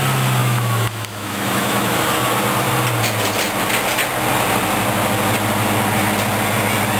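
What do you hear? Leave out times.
Ford Mustang engine running.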